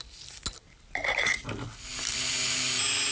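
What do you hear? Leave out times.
Small rusty tin-plate toy parts clinking and scraping as they are handled and worked on for rust removal. There are two stretches of steady whirring.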